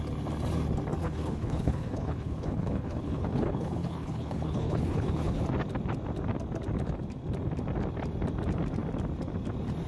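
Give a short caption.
Motorcycle engine running steadily while riding on a dirt track, with wind buffeting the microphone.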